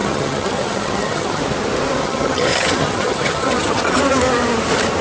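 Honeybees buzzing steadily around an open hive, with a few faint clicks about halfway through and near the end as the upper box, stuck down with propolis, is worked loose.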